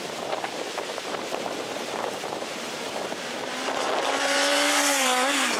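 Kawasaki ZXR 750 inline-four sport motorcycle approaching at speed and passing close by, its engine note falling in pitch as it goes past near the end. Wind buffets the microphone throughout.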